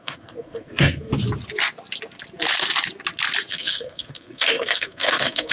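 A foil hockey card pack wrapper being torn open and crinkled, in bursts of crackling. A single thump comes about half a second in.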